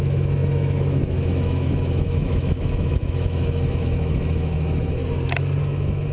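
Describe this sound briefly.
Mercedes-Benz 280GE G-Wagen's straight-six petrol engine running under load as it pulls through soft sand. Its note steps up and down several times with the throttle.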